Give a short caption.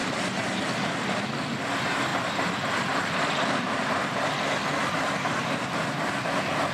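Chevrolet S10 pickup's engine revving hard and held bouncing off the rev limiter at full throttle, its rear wheels spinning and flinging mud in a mud bog in two-wheel drive.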